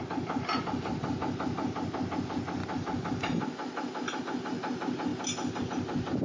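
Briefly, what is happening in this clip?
An engine idling with a steady, fast, even beat, with a couple of short sharp clicks over it.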